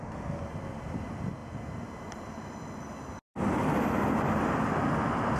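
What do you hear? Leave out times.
CAF Urbos low-floor electric tram (SL A32): as it approaches and slows, its traction motor whine falls in pitch over a low rumble. After a sudden cut, close by, the tram gives a steady multi-pitched electrical whine from its onboard equipment.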